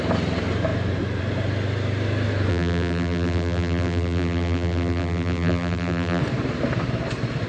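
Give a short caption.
Honda CB500X parallel-twin engine running as the motorcycle rides off.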